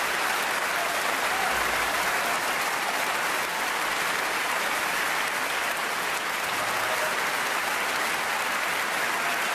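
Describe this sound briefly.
Audience applauding steadily, a long unbroken ovation.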